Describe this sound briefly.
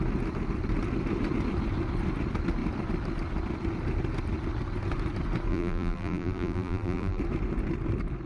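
Steady rolling rumble and clatter of a small garden-railway train's wheels and running gear on 45 mm gauge track, heard from a camera riding on the train.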